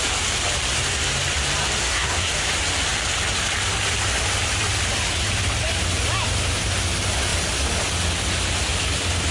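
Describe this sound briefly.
Water-wall fountain: sheets of water running down tall panels and splashing into a basin, a steady rushing hiss.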